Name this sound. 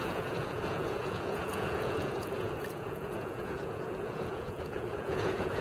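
wind and water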